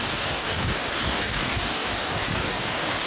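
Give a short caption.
Small mountain stream running over rocks, with irregular low rumbling bursts.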